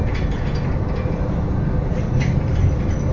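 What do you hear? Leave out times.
Cabin noise of a bus rapid transit bus on the move: a steady low rumble from the drivetrain and road, with frequent clicking and rattling from the bus's interior fittings.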